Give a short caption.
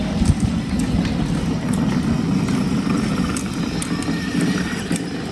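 Car engine idling steadily, a low hum, with a few light clicks over it.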